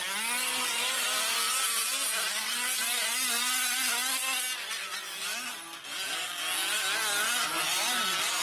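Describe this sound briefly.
Several gas-powered 1/5-scale RC trucks' small two-stroke engines racing together, an overlapping high buzz whose pitch rises and falls constantly as each is throttled up and down.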